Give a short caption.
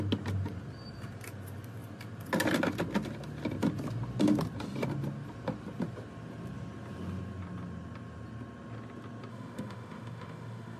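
Plastic filter packaging crinkling.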